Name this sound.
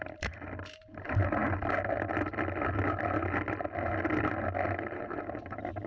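paintball marker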